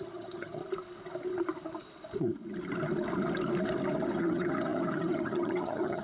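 Scuba diver's regulator heard underwater: a short falling tone about two seconds in, then a louder rush of exhaled bubbles for about three seconds that fades near the end.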